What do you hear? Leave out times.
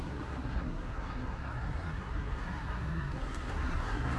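Street traffic.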